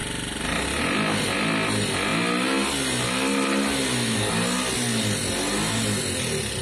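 Lexmoto Valiant motorcycle engine with a converted carburettor, running and then blipped up and down several times on the throttle from about half a second in, before dropping back toward idle near the end.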